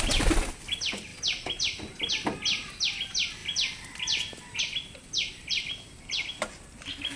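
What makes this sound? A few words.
pigeon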